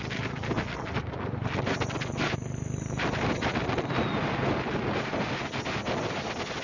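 Wind buffeting the microphone: a loud, uneven rushing noise with crackles, as from wind blowing across the mic while moving outdoors.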